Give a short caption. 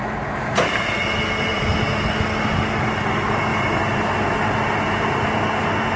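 1967 Niigata 2UMA milling machine running under its electric motors: a steady hum with a low tone and a higher whine.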